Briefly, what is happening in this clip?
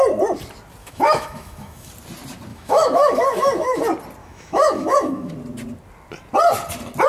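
A dog barking over and over, in single barks and quick runs of two or three.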